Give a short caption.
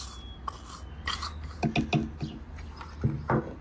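Wooden pestle knocking and grinding in a wooden mortar.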